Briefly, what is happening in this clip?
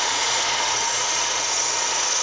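Bench belt grinder running, with a cleaver's wooden handle scales being sanded against the moving belt: a steady sanding hiss over the machine's even hum.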